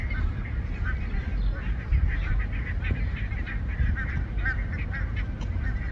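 Geese honking over and over, many short calls overlapping, over a steady low rumble.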